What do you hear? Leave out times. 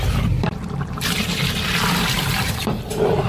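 A long metal ladle stirs and scrapes a large aluminium pot of bubbling tomato masala as green peas and mushrooms go in, with several sharp knocks of the ladle against the pot.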